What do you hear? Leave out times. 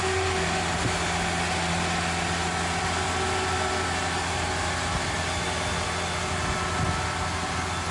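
Kubota DC-70 Plus rice combine harvester running under load: its diesel engine and threshing machinery make a loud, steady drone.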